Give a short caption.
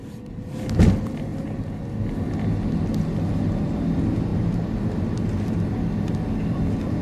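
Engine and road noise heard from inside a moving vehicle, a steady low rumble.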